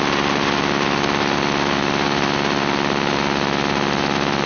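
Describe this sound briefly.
Stearman biplane's radial engine and propeller droning steadily in level flight, with airflow rushing over a microphone mounted out on the wing.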